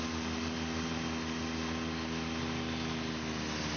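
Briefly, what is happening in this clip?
Yamaha 9.9 outboard motor running steadily under way, pushing an inflatable boat, over a steady rush of wake water and wind.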